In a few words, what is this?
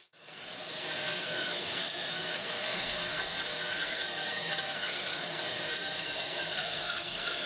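concrete grinder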